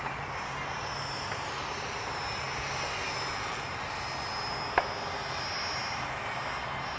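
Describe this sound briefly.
Electric RC model T-28 Trojan flying, its motor and propeller giving a faint high whine that slowly shifts in pitch over a steady hiss. Several sharp clicks stand out above it.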